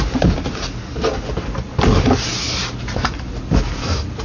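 Cardboard packaging being opened and handled: several sharp knocks and taps of cardboard, with a scraping slide of cardboard about two seconds in.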